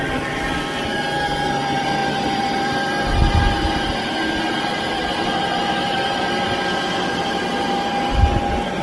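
Robot vacuum cleaner running on carpet: a steady whir with a high motor whine. There are two short low thumps, about three seconds in and near the end.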